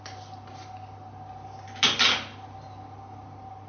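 A short, sharp clatter about halfway through, two quick knocks close together, as small objects are picked up or set down, over a steady low hum of room tone with a few faint clicks.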